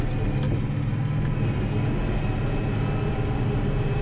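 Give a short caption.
Caterpillar 973C track loader's six-cylinder diesel engine running steadily as the machine drives and pushes across the ground, heard from inside the cab.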